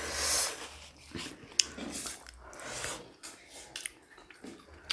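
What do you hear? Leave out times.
Close-miked chewing and biting of steamed chicken momos dipped in sauce: irregular wet mouth smacks and small clicks.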